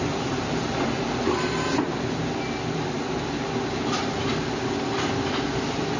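Injection molding machine and its gantry take-out robot running, a steady machine hum and clatter, with a short hiss about one and a half seconds in and a few sharp clicks near the middle.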